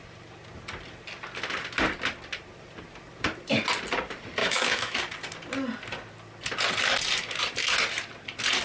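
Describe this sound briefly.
A window air-conditioner unit being worked loose and pulled out of its window frame: a series of short plastic rattles, scrapes and clunks.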